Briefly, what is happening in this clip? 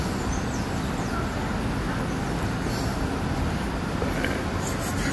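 City street traffic with buses passing: a steady rumble of engines and tyres, with a few brief clicks.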